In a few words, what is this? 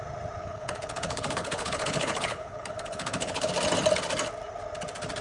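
wood lathe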